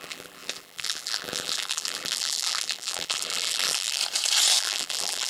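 Foil wrapper of a Panini Mosaic trading-card pack crinkling and tearing as it is opened by hand. It is faint, starting about a second in and growing busier toward the end.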